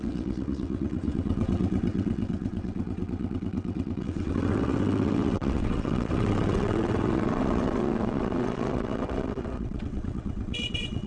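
Motorcycle engine running while riding along a street, with a louder rushing noise joining about four seconds in. A brief horn beep sounds near the end.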